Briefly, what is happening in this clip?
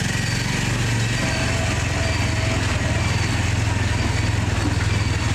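Motorcycle engine running steadily at low riding speed, heard from the rider's seat, with wind noise on the microphone.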